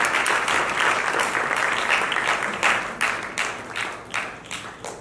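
Audience applauding: thick at first, then thinning to scattered separate claps that die away near the end.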